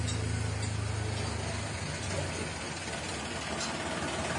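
Tractor diesel engine idling steadily, its low hum easing slightly about one and a half seconds in, with a couple of faint clicks.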